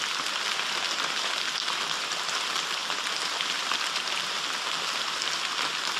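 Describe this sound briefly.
Steady rain falling on forest leaves, many small drops heard as scattered ticks over an even hiss.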